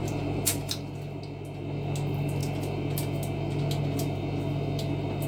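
Plastic spice jars being handled and shaken over a stainless steel pan, giving two light clicks about half a second in and a few fainter ticks later, over a steady low hum.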